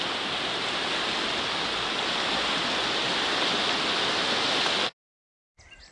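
A river in flood rushing over rapids, a steady roar of water that cuts off about four and a half seconds in. After a brief silence, faint bird chirps begin.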